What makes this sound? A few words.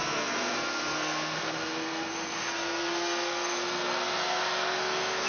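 car engine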